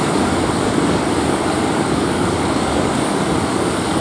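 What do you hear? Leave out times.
Steady rush of waves breaking in the surf at a rocky river mouth.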